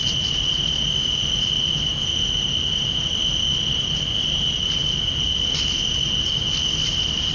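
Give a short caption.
Night-time chorus of crickets.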